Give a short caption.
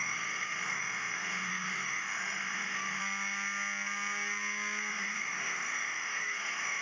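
Car engine under load on a chassis dynamometer during a power run.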